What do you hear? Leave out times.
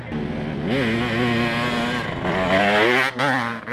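Off-road dirt bike engine revving hard, its pitch climbing and dropping with throttle and gear changes.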